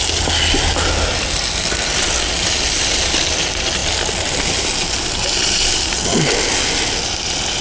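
Whole chicken roasting in an open Cobb grill, with a faint, steady sizzle from the hot pan.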